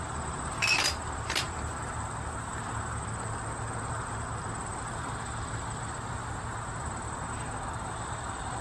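A few short, sharp clicks about half a second in, then one more, over a steady low rumble.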